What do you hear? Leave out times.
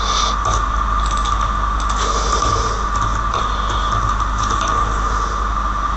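Typing on a computer keyboard: irregular, scattered keystrokes over a steady background hum.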